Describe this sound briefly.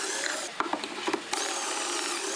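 Cordless drill boring dowel holes into the edge of a pine board through a doweling jig, running quietly in several short runs with brief stops between them.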